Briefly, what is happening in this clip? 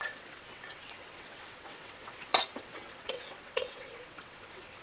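Metal spatula scraping and clinking against a steel wok and a steel bowl as fried food is stirred and scooped out, in irregular sharp strikes.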